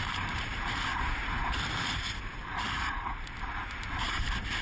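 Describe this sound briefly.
Skis hissing through soft off-piste snow, swelling in surges with each turn, over a low rumble of wind buffeting a helmet-mounted camera's microphone.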